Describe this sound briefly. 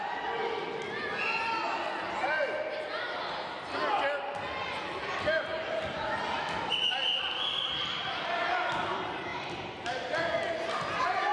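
Basketball bouncing and being dribbled on a hardwood gym floor, with many overlapping voices of players and spectators ringing in the hall.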